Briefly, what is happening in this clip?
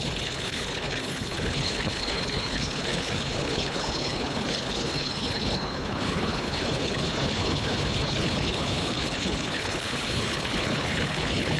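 Wooden planks scraping and rattling along asphalt as the sign is dragged by a string: a steady, unbroken grinding noise.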